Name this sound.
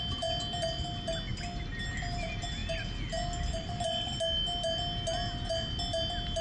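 cowbell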